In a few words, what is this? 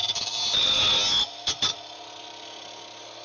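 power saw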